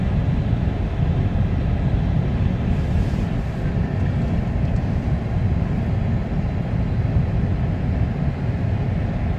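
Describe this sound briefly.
Freight train of coal hopper cars rolling steadily past, a continuous low rumble heard from inside a car's cabin.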